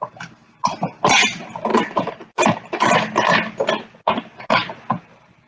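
Metal clanks and clicks from the lid clamps and wing nuts of a Harbor Freight paint pressure pot being swung into place and tightened by hand. They come as an irregular run of knocks lasting about five seconds.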